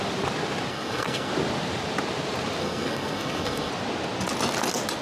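Footsteps on a floor littered with debris and broken glass: a steady faint hiss with one sharp click about a second in, and a quick patter of small crunching clicks near the end.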